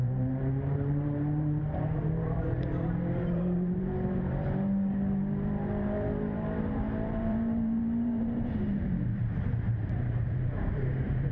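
Subaru Impreza's flat-four engine pulling under full load on a rolling road, its pitch climbing steadily for about nine seconds as the revs rise, then dropping away when the throttle is lifted.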